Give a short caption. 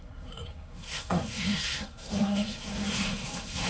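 Thick rubber hydraulic breaker hose rubbing and scraping against the hose crimping machine as it is handled and set in place.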